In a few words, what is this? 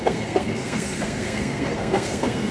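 train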